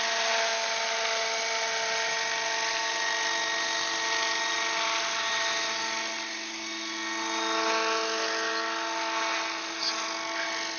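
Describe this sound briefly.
Roban Airwolf 800-size scale RC helicopter in flight, its rotor and drive making a continuous whine of several steady tones.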